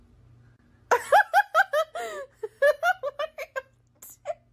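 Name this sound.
laughter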